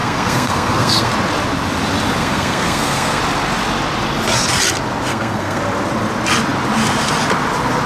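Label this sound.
traffic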